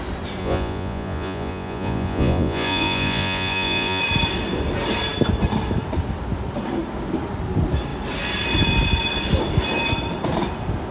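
Tangara electric train rolling past a platform: a low rumble with scattered clicks, and two long spells of high-pitched wheel squeal, the first about two and a half seconds in and the second near the end.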